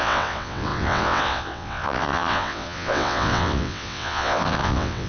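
Wind on the microphone and rustling rice stalks, swishing in swells about once a second.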